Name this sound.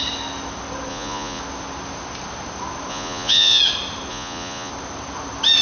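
bird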